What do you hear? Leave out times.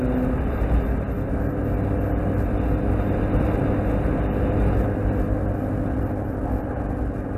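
Sport bike engine running while riding at steady city speed.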